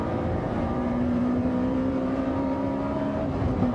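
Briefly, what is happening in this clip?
Honda Accord Euro R (CL7)'s K20A four-cylinder engine, heard from inside the cabin, driven hard on a circuit lap. The note climbs steadily through each gear and drops sharply at the shifts. Under braking it dips and jumps back up with heel-and-toe throttle blips on the downshifts.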